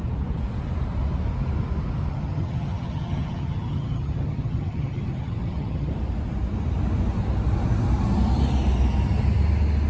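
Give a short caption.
Diesel engines of MCI highway coach buses running as they pull out and drive past close by, a deep steady rumble over general traffic noise.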